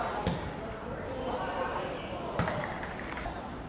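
A football being kicked on a pitch: two dull thuds about two seconds apart, over players' voices calling.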